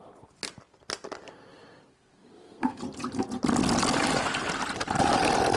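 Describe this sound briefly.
Distilled water poured from a plastic gallon jug into an empty plastic bucket: a few handling clicks as the jug is opened.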